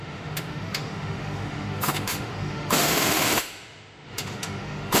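Air impact wrench hammering the steering gear's mounting bolts tight, in two bursts of under a second each: one about three seconds in and another near the end, with a few short clicks before them.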